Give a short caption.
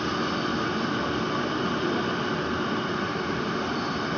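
Daejeon Metro Line 1 subway train running through a tunnel: a steady, loud rumble of wheels on rail.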